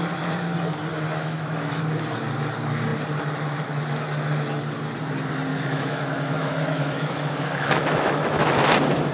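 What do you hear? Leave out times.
Formula 4 race cars (Tatuus single-seaters with 1.4-litre turbo Abarth engines) running on the circuit, with a steady engine drone throughout.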